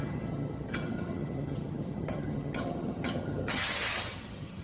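Medical oxygen cylinder's valve being opened with a cylinder key: a few sharp metallic clicks, then about three and a half seconds in a loud hiss of oxygen rushing out that fades within about a second.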